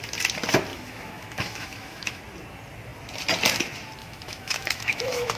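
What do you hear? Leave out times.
Metal jigs in clear plastic packaging being handled and slid into a fabric jig storage bag: irregular crinkling and rustling of the plastic packs with soft clicks, a few louder bursts scattered through.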